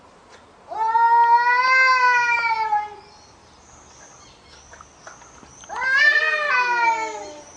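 Cat yowling in a standoff with another cat: two long drawn-out, wavering yowls of about two seconds each, one starting about a second in and a louder one around six seconds, the threatening caterwaul of a territorial face-off.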